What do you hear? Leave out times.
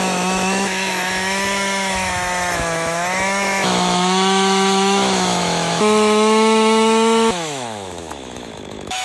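Stihl chainsaw running and cutting into a log.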